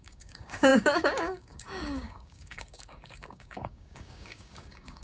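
A chihuahua chewing a piece of strawberry: a run of small, irregular crunching and biting clicks. A person's voice sounds briefly about half a second in.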